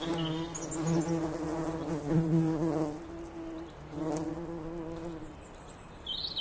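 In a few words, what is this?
bee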